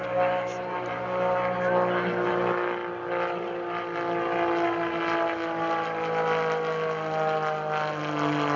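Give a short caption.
Pitts S-1S aerobatic biplane's engine and propeller droning through an aerobatic routine.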